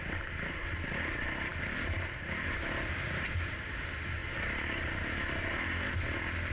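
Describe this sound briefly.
Dirt bike engine running steadily through a ride on deep-sand single trail, its sound rising and falling with the throttle.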